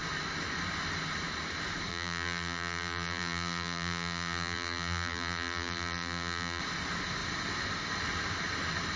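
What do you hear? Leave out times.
Lifan KPR150 motorcycle's single-cylinder engine accelerating hard.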